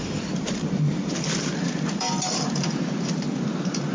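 Steel bandsaw blade, folded into a coil, clinking and ticking as its loops knock together while it is handled. There is a short metallic ring about two seconds in.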